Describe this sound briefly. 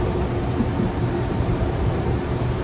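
Inside the carriage of a moving Sydney Trains electric train: a steady running rumble, with a faint high-pitched whine that comes and goes.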